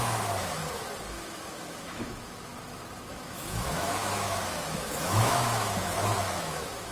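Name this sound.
car engine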